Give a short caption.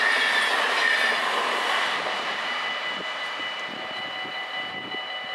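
Dutch level-crossing bells ringing steadily while a double-deck electric passenger train passes.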